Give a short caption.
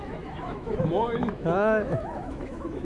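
Chatter of passers-by on a busy street.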